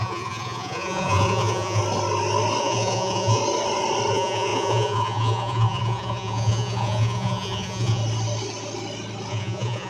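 JCB 3DX backhoe loader's diesel engine running steadily as the machine moves over rough ground, a low hum that grows louder about half a second in, dips briefly a couple of times, and eases off near the end.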